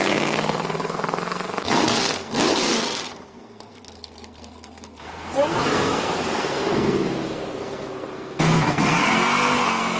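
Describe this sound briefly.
A run of American muscle cars driving off and accelerating hard, one clip cut to the next, among them a late-1970s Pontiac Firebird Trans Am's V8 and a modern Ford Mustang, with engine pitch rising as they pull away.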